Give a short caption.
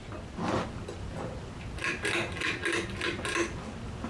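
Pull-chain switches on a Hampton Bay Gazebo ceiling fan being clicked.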